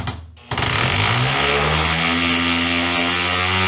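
Electric drill driving a long flexible drill bit: a short burst, then about a second in the motor spins up with a rising whine that levels off into a steady run at full speed. It turns with almost no load, a sign that the bit has come off the end of the drill.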